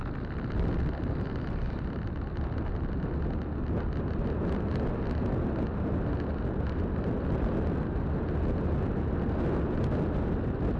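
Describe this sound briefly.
Car running on the road, heard from inside through a windscreen-mounted dashcam.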